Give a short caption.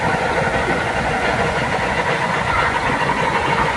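A faint, steady mechanical hum, like an engine idling, over a low rumbling background.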